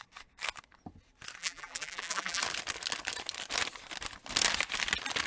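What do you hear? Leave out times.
Scissors snipping through the taped end of a paper gift packet, a few sharp clicks.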